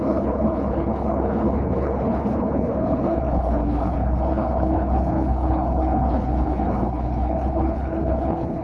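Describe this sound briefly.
Diesel engine of a Komatsu PC78MR-6 midi excavator running steadily.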